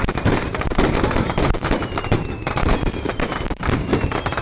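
A fireworks barrage: aerial shells bursting one on top of another with crackle, many sharp bangs each second without a break, very loud.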